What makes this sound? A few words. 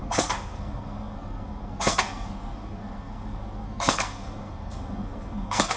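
airsoft gun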